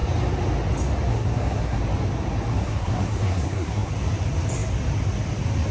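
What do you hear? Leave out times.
A three-unit Docklands Light Railway train pulling into the station: a steady, loud rumble of steel wheels on the rails, with a faint whine that falls in pitch as the train slows.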